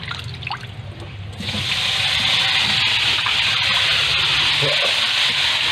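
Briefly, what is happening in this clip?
Raw chicken pieces being rinsed by hand in a bowl of water in a steel sink.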